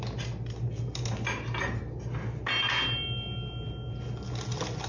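Metal tools and motorcycle parts clinking and clattering as the rear wheel, axle and ABS sensor are fitted, with one louder metallic clank a little under 3 seconds in that rings briefly. A steady low hum runs underneath.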